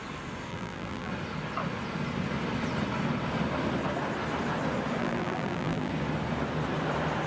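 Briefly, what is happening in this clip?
V/Line VLocity diesel multiple unit pulling slowly into the platform, its underfloor diesel engines running steadily with a deep drone.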